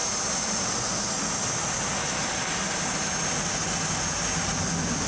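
Steady cabin noise inside a Boeing 757 taxiing: engines running and cabin air, with a low hum and a faint high whine. The hum grows a little louder near the end.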